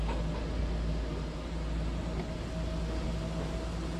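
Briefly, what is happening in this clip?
Steady running rumble of a moving train, heard from on board.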